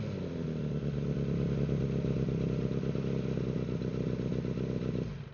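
Suzuki motorcycle engine heard through an aftermarket carbon-fibre slip-on muffler, its revs falling back to a steady idle, then switched off about five seconds in.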